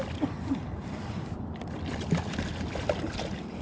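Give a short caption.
A hooked trout splashing and swirling at the water's surface close to the bank while being reeled in, with scattered small splashes and clicks at irregular moments over a steady low outdoor rumble.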